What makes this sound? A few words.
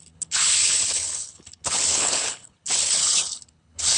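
gravel sifting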